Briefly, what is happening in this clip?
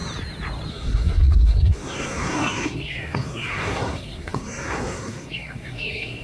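Several songbirds chirping and singing outdoors, with short overlapping calls throughout.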